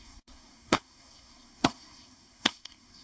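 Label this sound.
clicks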